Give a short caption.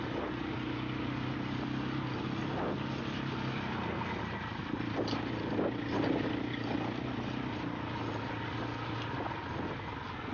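KTM 500 EXC-F dirt bike's single-cylinder four-stroke engine running through a trail ride. It holds a steady low drone.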